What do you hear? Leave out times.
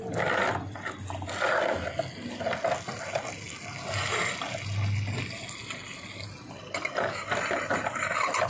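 Metal utensils clinking and scraping in a cooking pot as food is stirred.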